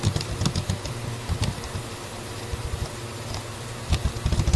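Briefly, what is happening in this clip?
Typing on a computer keyboard: irregular keystrokes over a low steady hum.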